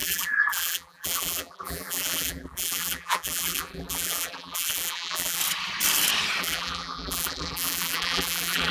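Metalwork on a truck axle housing under weld repair: short, irregular scraping and crackling bursts, roughly two a second, with brief gaps between them.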